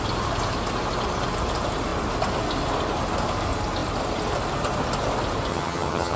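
Steady rain falling, with scattered individual drops tapping close by.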